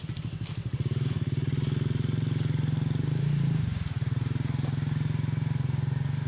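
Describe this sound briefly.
A motor vehicle's engine going past.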